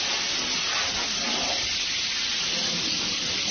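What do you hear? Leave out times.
Steam cleaner wand blasting steam: a steady, loud hiss that runs on without a break.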